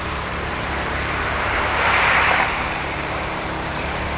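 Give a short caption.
Small waves washing on a shingle beach.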